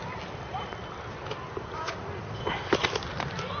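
A BMX bike rolling across concrete, faint under low outdoor background noise, with a few light clicks and distant voices.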